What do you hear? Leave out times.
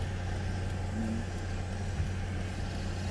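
Steady low engine hum and road noise of a car, heard from inside its cabin as it rolls slowly along.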